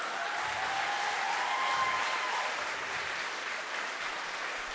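Audience applauding: dense, steady clapping that eases slightly toward the end.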